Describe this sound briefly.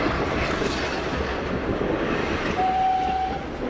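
A steam-hauled passenger train running close past.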